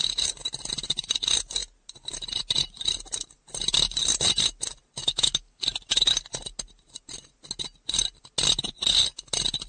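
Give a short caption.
ASMR scratching trigger: quick, irregular scratching strokes on an object, coming in bursts with short gaps between them.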